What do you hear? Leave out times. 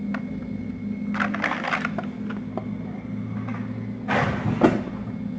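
Plastic blister packs and card backings of toy cars rustling and crinkling as they are handled and set down, in two short bouts, over a steady low hum.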